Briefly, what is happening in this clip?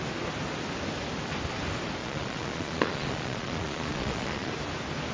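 Steady hiss of background noise.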